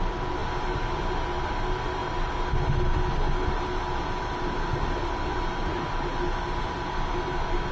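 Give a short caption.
An Ender 3 Max 3D printer running a print: a steady whir of cooling fans with several fixed whining tones.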